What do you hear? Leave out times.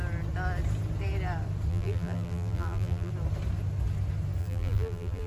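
Steady low engine and road rumble inside a moving bus, with passengers' voices in the background.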